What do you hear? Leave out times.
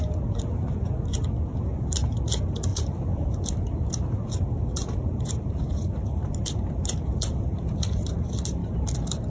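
Hand pruning shears snipping dormant grapevine canes: repeated sharp snips at an irregular pace, over a steady low rumble.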